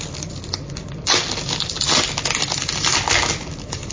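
Foil wrapper of a Bowman Platinum baseball card pack being torn open and crinkled by hand: a sharp rip about a second in, then a couple of seconds of crackling as the wrapper is pulled apart.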